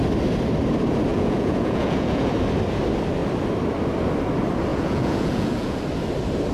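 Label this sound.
ocean surf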